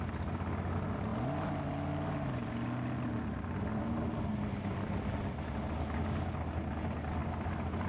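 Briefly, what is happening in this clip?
820-cubic-inch Jon Kaase big-block V8 in a 1928 Ford rat rod idling loudly at the drag-strip starting line.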